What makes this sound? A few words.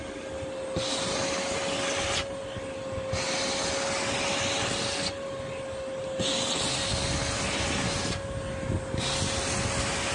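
vacuum cleaner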